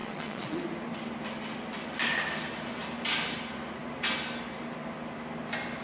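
Steel weight stack of a cable machine clanking as the set ends: three sharp metallic clanks about a second apart, each ringing briefly, then a lighter click near the end.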